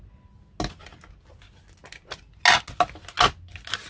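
Paper edges being distressed by hand: after a small tap, short scratchy rasps of paper, two strong strokes followed by a quicker run of them near the end.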